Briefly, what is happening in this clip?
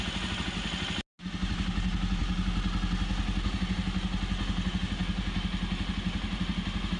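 Jawa 42 Bobber's single-cylinder engine running steadily at idle through its dual exhausts, with no revving.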